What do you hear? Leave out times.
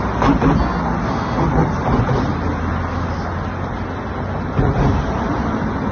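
Steady road traffic noise from cars and larger vehicles passing close by on a busy bridge roadway.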